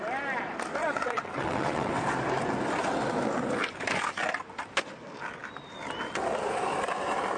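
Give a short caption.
Skateboard wheels rolling on concrete and asphalt, broken by sharp clacks of the board popping and slapping down as tricks are landed. The sound changes abruptly several times.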